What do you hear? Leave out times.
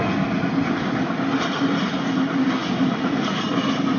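A train passing close by.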